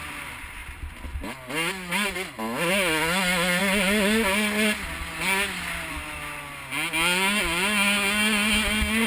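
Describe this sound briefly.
Husqvarna CR125 two-stroke dirt bike engine, bored out to 144 cc, ridden hard: the revs climb steeply and drop back again and again as the bike is worked through the gears and the throttle is rolled on and off.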